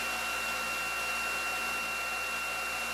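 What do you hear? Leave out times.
ReGenX generator test rig running, its electric prime-mover motor spinning the rotor with a steady two-tone high whine over a rushing hiss, while the generator output is switched onto load.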